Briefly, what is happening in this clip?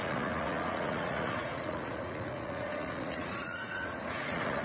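Plasser & Theurer Unimat Combi 08-275 track tamping machine at work: its engine and hydraulics run steadily.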